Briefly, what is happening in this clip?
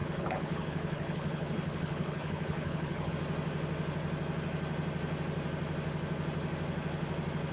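A machine running steadily, an even, engine-like low hum that does not change.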